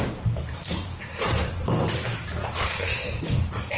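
Homemade and store-bought slime being kneaded and squeezed by hand, with a few short squelching clicks as it is pressed and pulled.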